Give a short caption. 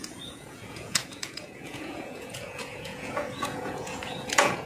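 Scattered clicks and taps of a small screwdriver and a plastic male plug handled by gloved hands while a wire is fastened to the plug's terminals.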